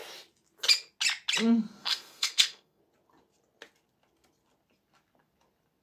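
Budgerigar giving a quick run of short, harsh squawks over about two seconds, with a brief low human murmur among them.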